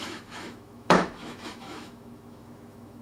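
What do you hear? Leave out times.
Meat cleaver chopping a raw chicken on a cutting board: about a dozen sharp, separate chops at irregular intervals, with quieter handling of the meat between them, over a low steady hum.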